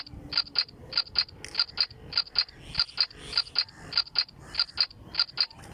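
Crisp, clicky drum strokes in a steady repeating rhythm, often in quick pairs, about three strokes a second.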